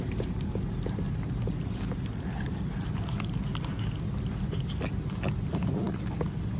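Several cats chewing and biting at a cooked chicken: scattered small clicks and crunches over a steady low background hum.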